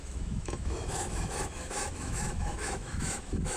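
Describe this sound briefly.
Farrier's hoof rasp filing a horse's hoof in repeated back-and-forth scraping strokes, rasping the hoof while shoeing.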